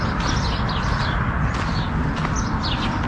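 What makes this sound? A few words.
bird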